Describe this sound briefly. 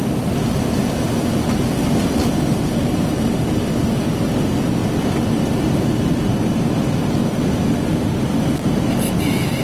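Airliner cabin during the takeoff roll and liftoff: the jet engines at takeoff power make a loud, steady rumble that holds unbroken throughout.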